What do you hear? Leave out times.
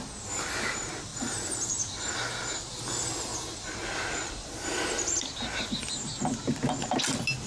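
Scattered clicks and clinks of hand tools and small metal parts as a Prowler trolling motor is taken apart.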